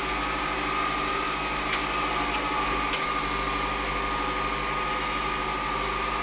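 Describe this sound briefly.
Deutz-Fahr M410 tractor engine running steadily under way, heard from inside the cab, with a constant high whine over the engine note.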